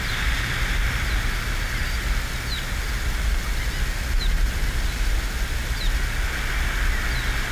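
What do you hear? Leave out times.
Birds calling: a handful of short, high chirps, each falling in pitch, scattered through the stretch over a steady low rumble.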